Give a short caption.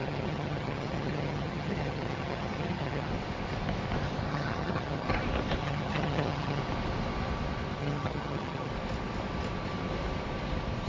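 Type 73 large truck's diesel engine running steadily as the truck drives along, heard from its open cargo bed.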